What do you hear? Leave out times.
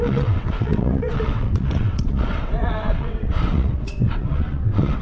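Players calling out during a five-a-side soccer game, with running footsteps and the thud of the ball being kicked on artificial turf, over a steady low rumble.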